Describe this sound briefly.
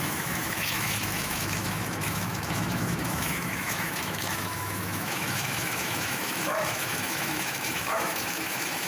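Chicken curry cooking in an aluminium pot with a steady hiss of bubbling gravy, stirred with a spoon that clinks against the pot a few times.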